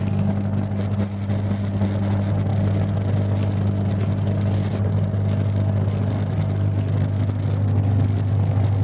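Electrode water heater running in heavily salted water with a loud, deep, steady mains hum, the water boiling hard and crackling. This is the sign of a very large current passing straight through the salt water. Water is poured into the jar near the start.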